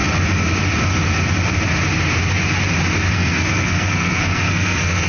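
Steady low rumble of a car driving along a road, heard from inside the vehicle: engine and road noise with no distinct events.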